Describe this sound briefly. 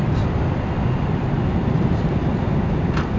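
Cabin noise inside a Boeing 777 airliner in flight.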